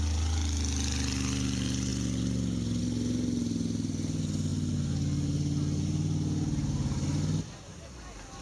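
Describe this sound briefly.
Mud-bog truck engines revving hard at high throttle while running through a mud pit, the pitch climbing and dropping with the throttle.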